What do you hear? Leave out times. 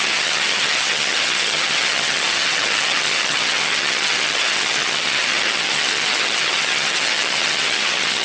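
Steady, loud hiss like white noise, unchanging throughout, with no clear sound of the wheel or the hands on the clay standing out from it.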